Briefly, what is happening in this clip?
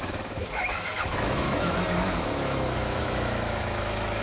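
A motorcycle engine running steadily under load while being ridden off-road, its pitch wavering with the throttle.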